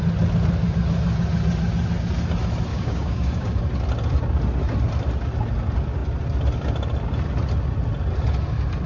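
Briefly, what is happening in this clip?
A vehicle engine running under way, heard from inside the cab as it drives along a dirt track.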